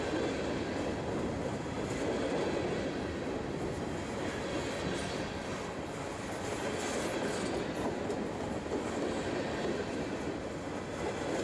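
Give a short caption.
A freight train's covered hopper and tank cars rolling steadily past close by: steel wheels on the rails, with a continuous loud rolling noise that swells and eases slowly as cars go by.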